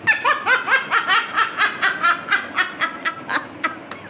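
A person laughing hard: a long run of rhythmic laughter, about four to five bursts a second for nearly four seconds, trailing off near the end.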